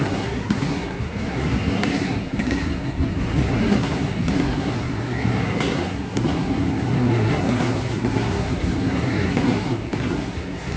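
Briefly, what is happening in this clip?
Freight train of enclosed autorack cars rolling past, a steady rumble of steel wheels on rail with repeated clacks as the wheels cross rail joints.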